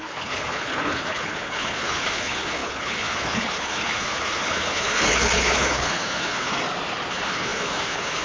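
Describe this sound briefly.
Heavy trucks driving past one after another, their diesel engines running, with two brief swells as trucks pass close.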